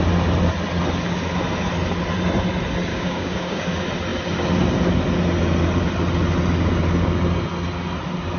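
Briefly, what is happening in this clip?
Kubota DC-105X combine harvester's diesel engine running steadily under a broad rush of machinery noise.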